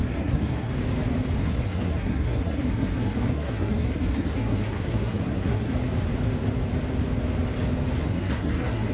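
Combine running while harvesting corn, heard from inside the cab: a steady engine and machinery drone with a constant low hum, unchanging throughout.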